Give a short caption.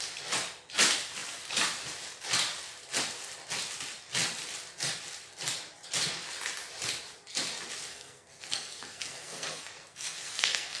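Packing tape being cut and pulled off a parcel and its black plastic wrapping being opened, in an irregular run of rips, crackles and rustles.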